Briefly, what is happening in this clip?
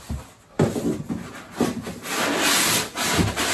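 Hands rummaging in an emptied packaging box: rubbing and scraping with a few knocks.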